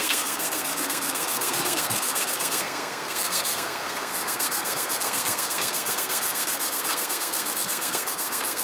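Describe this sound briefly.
Rapid scrubbing strokes of a small hand-held whetstone piece rubbed back and forth over the flat of a Tosa-style kitchen knife's blade, polishing away the sharpening scratches.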